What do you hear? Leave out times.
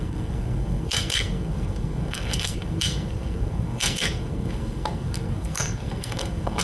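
Olympus OM-2n 35mm film SLR being operated.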